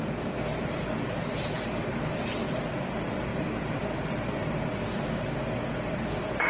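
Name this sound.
cup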